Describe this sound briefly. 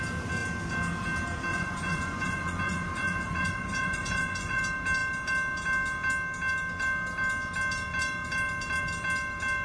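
Railroad grade-crossing bell ringing in steady repeated dings.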